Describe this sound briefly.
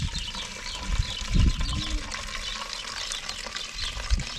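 Water trickling and splashing as it is poured from a plastic bottle over a hand and cloth. Dense bird chirping runs underneath.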